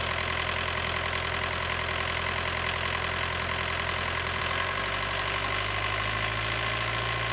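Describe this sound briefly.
Sailboat's inboard diesel engine running just after a start, turning the belt-driven high-output alternator and engine-driven watermaker pump. The low engine note steps to a new pitch a few times as the speed changes.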